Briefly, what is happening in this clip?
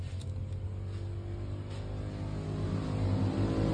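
Car engine idling steadily.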